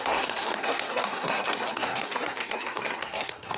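Audience applause, many hands clapping, gradually dying down.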